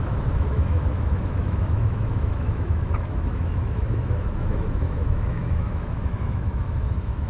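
Steady rumble of road traffic on a city avenue.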